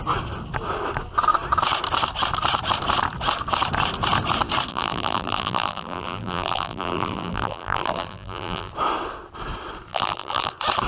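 A player running across grass carrying an airsoft rifle: footfalls and gear rattling in rapid, irregular clicks and scrapes, busiest about nine and a half seconds in.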